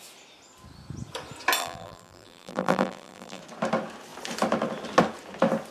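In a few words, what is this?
air engine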